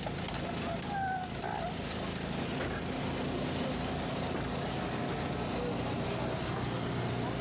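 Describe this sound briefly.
Eastonmade log splitter's gas engine running steadily.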